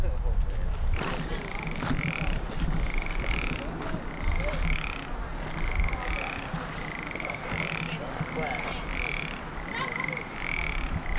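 Frogs calling in a steady run of short, high calls, about one or two a second.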